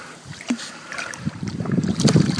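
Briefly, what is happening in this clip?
Wind rumbling on the phone's microphone in several gusts, with scattered small clicks of handling noise.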